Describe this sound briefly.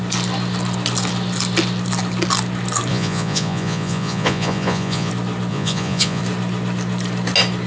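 Close-up eating sounds of fried tilapia picked apart and eaten by hand: many small scattered clicks and mouth noises, with a few sharper clinks on the enamel plate.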